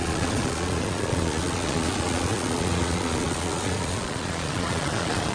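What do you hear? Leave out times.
Giessbach Falls pouring down at close range from the path behind the falling water: a steady, loud rush of water noise.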